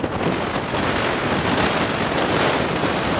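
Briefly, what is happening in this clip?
Loud, steady wind rush buffeting the microphone while travelling along a road.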